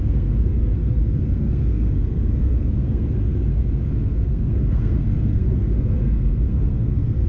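Airplane in flight: a steady, low rumble of engine and airflow noise heard from inside the cabin.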